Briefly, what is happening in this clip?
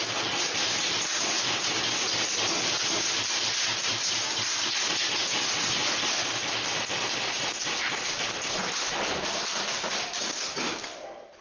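Airsoft guns firing in long rapid full-auto strings, a dense fast clatter of sharp cracks.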